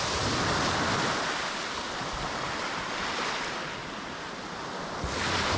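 Small sea waves washing onto a beach, heard as surges of rushing hiss. One swells at the start and peaks about a second in; a second, louder one comes about five and a half seconds in.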